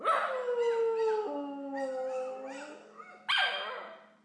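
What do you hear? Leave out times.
West Highland terrier mix howling along with a dog's howls played from a laptop.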